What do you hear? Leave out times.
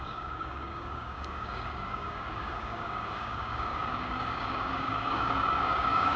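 B2-class tram running along street tracks toward the listener and past.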